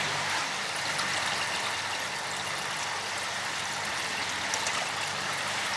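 Steady flow of water splashing and trickling into a lobster holding tank.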